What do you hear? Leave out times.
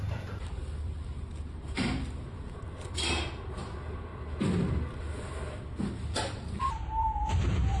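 A few scattered knocks and clatters of objects being handled, over a low steady hum.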